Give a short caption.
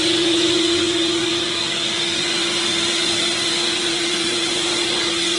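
Sirena System water-filtration vacuum cleaner running steadily: a constant motor whine over rushing air.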